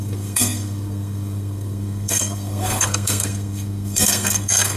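Spatula clinking and scraping against a frying pan as a pancake is lifted and turned: about six sharp clinks, the loudest about four seconds in, over a steady low hum.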